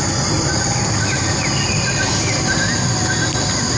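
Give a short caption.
Steady insect chorus in the forest, a constant high buzz, with faint short high chirps repeating through it and a couple of soft clicks.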